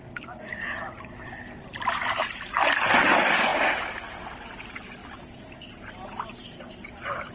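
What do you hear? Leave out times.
Splashing of a child swimming in shallow, calm sea water.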